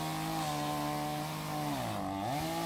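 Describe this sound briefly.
Chainsaw held at high revs, a steady engine whine.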